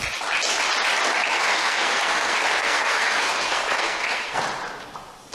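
Audience applauding, starting about half a second in and dying away near the end, after a brief laugh at the start.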